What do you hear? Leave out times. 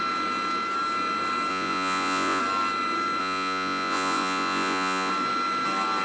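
Small benchtop milling machine running with a steady motor whine while an end mill cuts the aluminium and brazing filler on a model engine crankcase.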